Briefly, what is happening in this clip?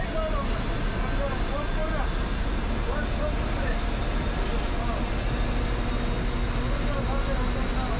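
Ashok Leyland sleeper bus's diesel engine and road noise heard from inside the driver's cabin on the move: a steady drone with a held engine note.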